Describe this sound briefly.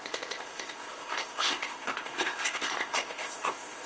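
Stainless steel pots being scrubbed and handled in a kitchen sink.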